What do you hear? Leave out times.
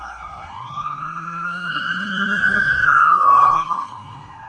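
Sheriff's patrol car sirens wailing, their pitch sweeping up and down.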